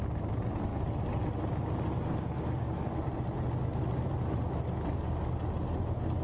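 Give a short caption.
Vintage dirt-track stock car's engine running steadily at part throttle, heard up close from the hood next to its air cleaner, with no hard revving.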